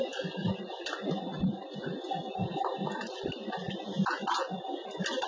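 Airliner cabin noise while taxiing onto the runway: a jumble of light knocks, clicks and rattles with a faint murmur, with a few sharper clicks about a second in and near the end.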